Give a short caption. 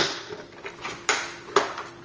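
Hand tools being handled and set down on a wooden workbench: a string of sharp clicks and clatters.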